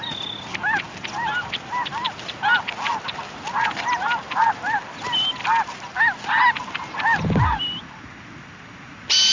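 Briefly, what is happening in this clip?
A flock of barnacle geese calling, a dense stream of short overlapping calls.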